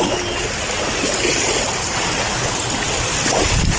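Shallow sea water gently lapping and washing at the shoreline at low tide. In the last second there are a few louder low rumbles of buffeting on the microphone.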